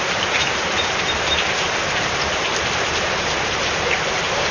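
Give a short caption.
Water dripping and trickling from a seeping sandstone overhang.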